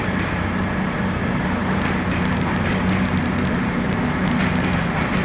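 CrossCountry Voyager diesel-electric multiple unit (a Class 221 coupled to a Class 220) departing past the platform: the underfloor diesel engines run with a steady low hum over the noise of the wheels on the rails.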